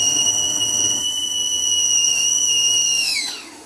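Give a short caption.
Stovetop whistling kettle whistling at the boil.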